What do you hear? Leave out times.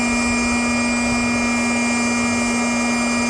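Electric air pump for an inflatable boat running steadily, a constant motor hum with a whine and the hiss of rushing air.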